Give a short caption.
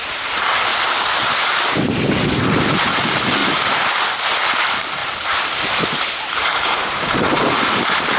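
Wind rushing over the microphone of a camera carried by a moving skier, swelling and easing in gusts, over a steady hiss of skis sliding and scraping on packed snow.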